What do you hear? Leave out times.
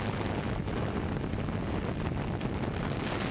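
3DR Solo quadcopter's motors and propellers buzzing steadily, heard up close from the drone's own onboard camera, with wind noise on the microphone. The hum's pitch wavers as the drone manoeuvres.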